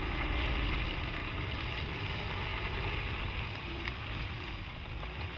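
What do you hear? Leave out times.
Nissan Navara NP300's 2.3-litre four-cylinder turbodiesel pulling the pickup off-road, with tyres working through mud and shallow water.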